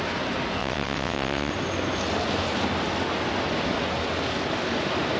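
Steady hiss of a wet city street in the rain, with a low hum of traffic underneath.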